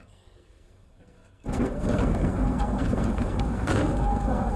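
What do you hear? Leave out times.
Homemade electric lawn tractor setting off and driving over a rough yard: a couple of clicks.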